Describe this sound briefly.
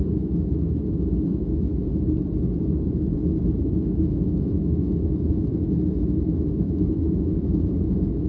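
Steady, loud cabin rumble of an airliner's jet engines at takeoff power, heard from a window seat as the plane leaves the runway and climbs out.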